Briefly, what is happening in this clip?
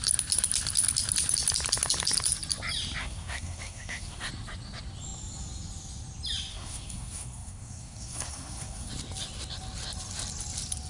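Shiba Inu rolling and rubbing its body and face on a dirt trail.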